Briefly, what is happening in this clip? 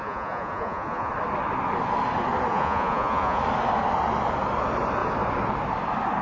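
Boeing 777 freighter's GE90 turbofan engines running at taxi power as the aircraft rolls past.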